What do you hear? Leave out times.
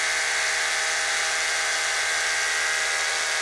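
A 650-watt electric drill running free at steady full speed with a loud, even whine.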